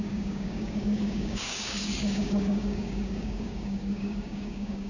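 WDM3D-type diesel-electric locomotive passing close by at low speed, its engine giving a steady drone over a low rumble. A short burst of hiss cuts in about one and a half seconds in and stops within a second.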